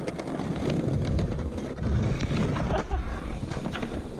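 Skateboard rolling and clattering on a concrete ramp, with repeated clicks and knocks, under a low rumble of wind on the microphone.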